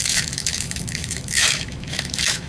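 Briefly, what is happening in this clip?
Cardboard football trading cards being handled and slid against one another.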